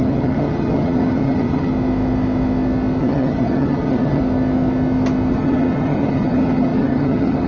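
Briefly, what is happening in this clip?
Cabin noise of an Airbus A330-200 in flight, heard at a window seat beside the wing: the steady sound of its Pratt & Whitney PW4000 turbofan engines and the airflow, with a strong steady low hum and fainter higher tones running through it.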